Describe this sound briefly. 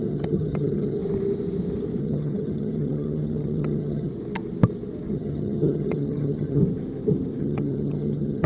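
Muffled underwater rumble of pond water heard from a submerged camera, steady and low, broken by scattered sharp clicks and knocks.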